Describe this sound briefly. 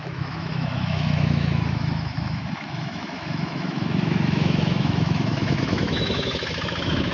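Motor vehicles passing on a wet road, with engine sound that swells and fades and a steady hiss from tyres on the wet surface.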